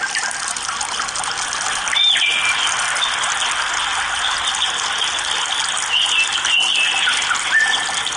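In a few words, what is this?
stream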